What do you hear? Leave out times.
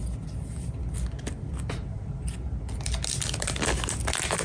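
Soft scattered ticks of trading cards being handled.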